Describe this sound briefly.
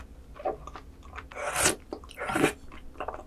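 Close-miked chewing of raw squid sashimi and sea cucumber intestines: many small mouth clicks, with a few louder bites.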